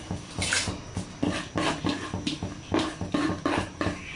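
Fingers tapping and scraping a plastic bowl to knock crushed rice out into a pot of simmering milk: a string of irregular light taps and scrapes.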